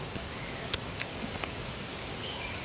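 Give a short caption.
Outdoor forest ambience.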